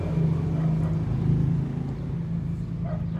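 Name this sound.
engine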